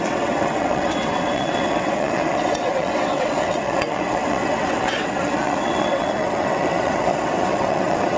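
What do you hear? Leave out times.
Steady busy street din with crowd chatter, and now and then the clink of a metal spatula on a large flat steel griddle.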